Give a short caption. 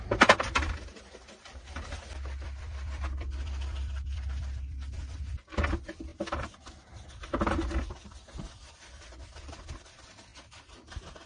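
A bristle brush scrubbing the soapy, grimy housing parts of an AL-KO KB 35/35 chainsaw in a tray: irregular bursts of wet scratching strokes with short pauses between them.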